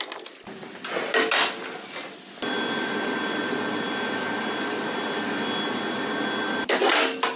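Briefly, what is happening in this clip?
Woodshop work: sharp knocks and clacks of hardwood pieces being handled and set down, alternating with two stretches of a shop machine running steadily that start and stop abruptly.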